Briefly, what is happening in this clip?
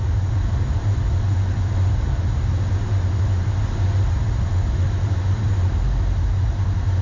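Steady low rumble of a Boeing 737-800's flight deck on short final: airflow and engine noise heard inside the cockpit, even and unchanging throughout.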